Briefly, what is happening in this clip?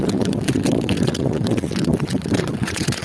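Wind buffeting the microphone: a steady, rumbling noise that rises and falls, with scattered crackles.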